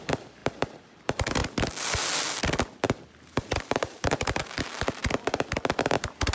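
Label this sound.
fireworks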